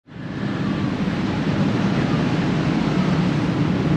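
Steady rushing background noise with a low hum, starting abruptly from silence a moment in.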